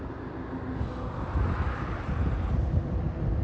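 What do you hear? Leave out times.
Motorcycle riding at road speed: heavy wind buffeting on the microphone over a steady engine hum.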